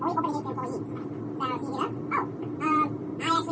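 Indistinct voices in the background, in short broken phrases, over a steady low hum.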